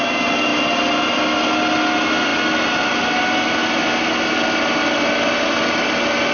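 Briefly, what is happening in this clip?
1969 Lucas 441B-72 horizontal boring mill's spindle and headstock gearing running with a steady, high, many-toned whine.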